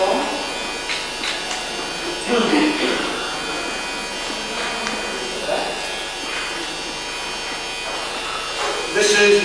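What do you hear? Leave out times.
Steady electrical buzz and hiss from the sound system.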